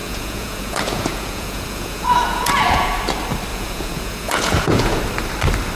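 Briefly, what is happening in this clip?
Badminton rally.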